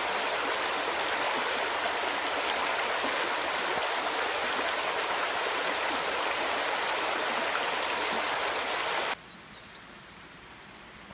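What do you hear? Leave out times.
Stream water rushing.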